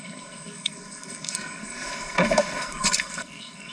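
A bird chirping in a quick, evenly repeated pattern from near the end, after a single short, loud knock-like sound about two and a half seconds in.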